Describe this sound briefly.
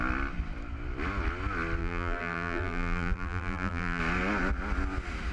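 Motocross bike engine heard from on board, revving hard and falling off again and again through the gears, with a heavy rumble of wind on the microphone.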